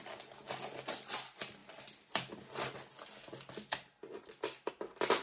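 A parcel being opened by hand: irregular crackling, clicking and rustling of packaging, loudest about two seconds in and again near the end.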